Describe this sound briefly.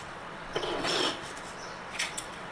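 Metal clinks and light scrapes of automatic-transmission clutch-hub parts being handled: the steel snap ring coming free and the clutch plates and steels being lifted out of the hub drum.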